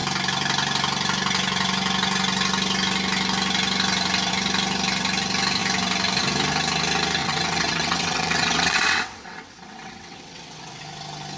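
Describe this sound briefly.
1981 Mazda RX-7 GSL's 12A rotary engine idling steadily through straight headers and a dual-inlet exhaust muffler.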